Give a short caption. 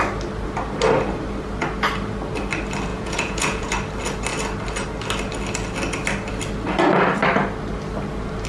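Small clicks, clinks and knocks of hands working on a Belkin car inverter's opened aluminium casing and circuit board with a screwdriver.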